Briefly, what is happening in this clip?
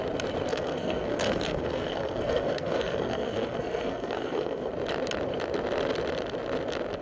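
Steady rushing noise of a bicycle ride on a paved path, wind and tyre noise, with scattered clicks and rattles from the bike.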